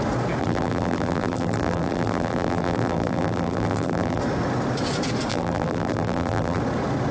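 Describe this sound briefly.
Steady flight-deck noise of a Boeing 737-300 on final approach: airflow and engine drone with a constant low hum.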